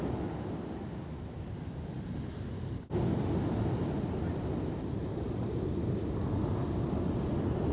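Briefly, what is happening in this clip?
Steady rushing of ocean surf mixed with wind buffeting the microphone.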